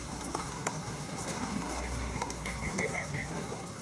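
Thoroughbred racehorse's hooves clip-clopping as it is led at a walk, with background voices. A run of short high chirps comes about halfway through.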